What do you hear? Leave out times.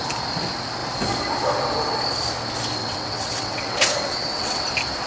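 Crickets chirping in a steady, pulsing high trill, with a few sharp clicks and knocks scattered through it.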